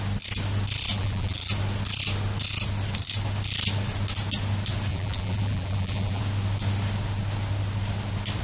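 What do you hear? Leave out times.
Grand Seiko SBGE245G's 24-hour GMT bezel being turned by hand, ratcheting in clicks.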